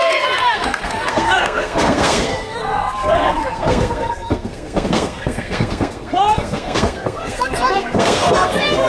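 Wrestlers and spectators shouting, with two sharp body impacts on the ring, about two and eight seconds in.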